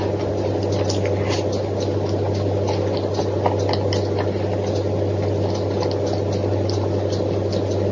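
A person chewing food, with many small irregular clicks, over a steady low hum.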